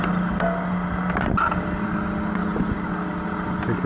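A few sharp clicks and knocks over a steady low hum, with the loudest about half a second in and a quick cluster about one and a half seconds in.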